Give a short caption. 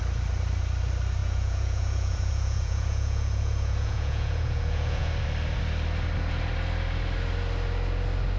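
Wind rumbling on the microphone with the engine of a moving small goods pickup truck, heard from outside its cab.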